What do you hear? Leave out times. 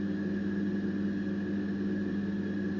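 Microwave oven running with a steady electrical hum.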